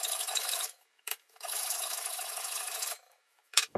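Steel scraping and ratcheting of a hand-turned cutting tool working the end of a steel shaft clamped in a bench vise. It comes in two turns with a short pause between them, then a couple of light clicks near the end.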